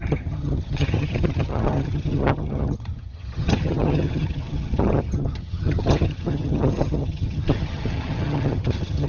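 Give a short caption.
Downhill mountain bike riding fast over a gravel trail: wind rushing over the action-camera microphone, tyres on loose gravel, and the bike rattling and knocking over bumps, with two brief lulls.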